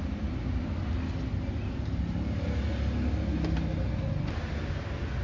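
A motor vehicle's engine running close by: a steady low rumble.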